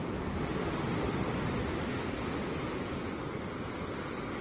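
Ocean surf breaking and washing up the beach, with wind buffeting the microphone: a steady wash of noise, heaviest in the low end.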